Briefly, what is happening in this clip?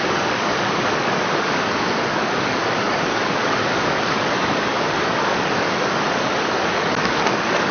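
Gorge river rushing steadily over a stony bed: an even, unbroken wash of flowing water.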